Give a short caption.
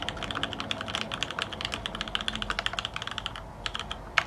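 Fast typing on a Montage prototype mechanical keyboard with lubed Wyse Cherry black linear switches on 55 g springs and an aluminium plate: a dense clatter of keystrokes.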